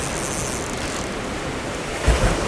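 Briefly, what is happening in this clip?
Sea waves washing onto the shore.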